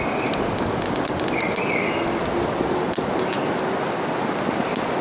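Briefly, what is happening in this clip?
Woodland ambience: scattered sharp crackles and pops from a small wood campfire over a steady hiss.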